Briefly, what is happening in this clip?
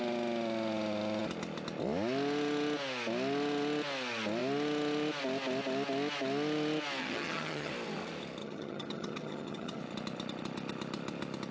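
Large Dolmar two-stroke chainsaw idling fast and rough, with its idle set too high.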